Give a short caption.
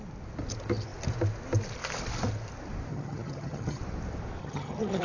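A hooked smallmouth bass splashing and thrashing at the surface beside a kayak, with water sloshing and a few sharp knocks.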